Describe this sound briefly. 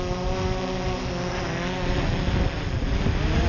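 DJI Mavic Pro Platinum quadcopter's propellers whining as it hovers close and comes in to land in strong wind. The pitch dips and rises a couple of times as the motors work against the gusts.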